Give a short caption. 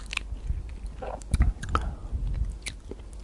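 Irregular crisp crunches and clicks over a steady low hum.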